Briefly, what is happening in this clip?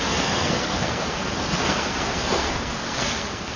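Ocean surf breaking against a rocky shore: a steady wash of water noise that rises and falls in several swells.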